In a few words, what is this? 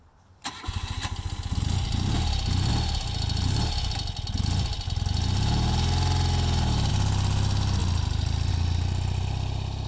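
motorcycle engine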